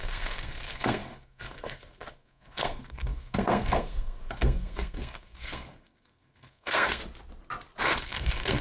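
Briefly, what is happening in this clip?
Plastic shrink-wrap being torn and crinkled off a trading-card hobby box.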